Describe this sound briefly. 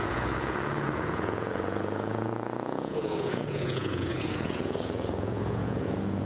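Heavy trucks, among them a Scania tractor unit with tall open exhaust stacks, driving past one after another with loud pipes. The engine note repeatedly rises and falls as they pull through the gears and pass by.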